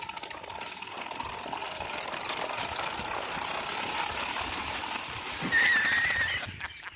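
Small electric motor and plastic gears of a toy tractor whirring and rattling steadily as it drives on concrete. A brief high wavering tone comes in about five seconds in, and the whirring fades out near the end.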